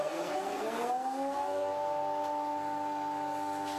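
Electric motor of a bench woodworking machine spinning up: its hum rises in pitch for the first second or so, then settles into a steady running tone.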